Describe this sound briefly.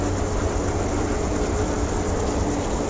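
A dense chorus of meadow insects chirring: a steady, high, fast-pulsing buzz from crickets and grasshoppers in the grass.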